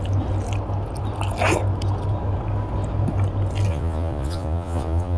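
Fingers mixing plain rice with dal curry and okra fry on a plate, a run of small wet squishes and clicks, with one louder one just under two seconds in. A low steady hum runs underneath.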